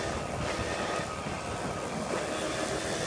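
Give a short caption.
Small motorcycle engines running at riding speed, their pitch slowly rising and falling with the throttle, over a steady rumble of road and wind noise.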